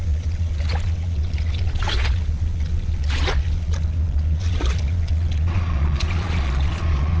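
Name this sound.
wind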